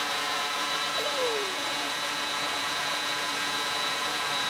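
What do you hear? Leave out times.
Multirotor drone hovering close by: a steady, loud buzz of spinning propellers and electric motors with a high whine.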